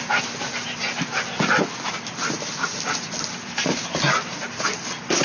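A standard poodle and a Labradoodle puppy panting and scuffling as they play: short, irregular, faint breaths and rustles.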